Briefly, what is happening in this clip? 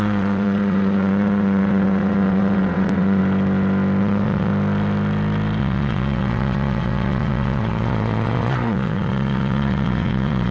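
KTM SMC supermoto's single-cylinder engine running hard at high revs on track, heard from the bike itself.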